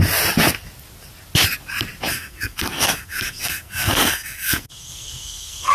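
A dog sniffing and snorting in short, irregular bursts. The sniffing stops abruptly near the end.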